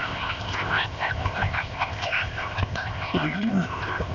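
A large flock of geese honking as it takes flight, with many short calls overlapping continuously: the alarm calls of a flock flushed by a chasing dog.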